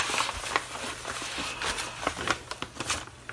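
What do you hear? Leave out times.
Large plastic cover sheet of a diamond painting canvas crinkling and crackling irregularly as it is lifted, flexed and peeled back by hand.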